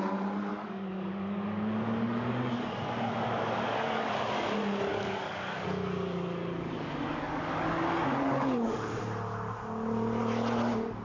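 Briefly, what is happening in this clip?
Nissan R35 GT-R's twin-turbo V6 driven hard on a winding tarmac rally stage: the engine note repeatedly climbs through the revs and drops back with gear changes and lifts for corners. The sound changes abruptly a few times where separate shots are cut together.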